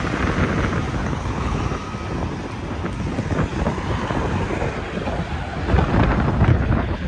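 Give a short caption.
Highway traffic rushing past, a steady low rumble of tyres and engines, with wind buffeting the microphone.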